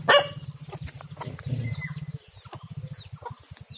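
A dog barks once just after the start, then a low throbbing rumble runs on and fades out, with a few faint bird chirps.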